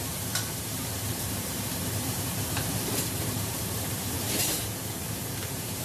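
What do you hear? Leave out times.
Minced meat and garlic sizzling in a stainless-steel wok while a metal spatula stirs and scrapes through it.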